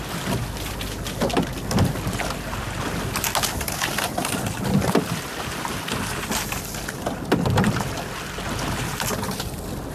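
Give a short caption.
Rowing eight under way.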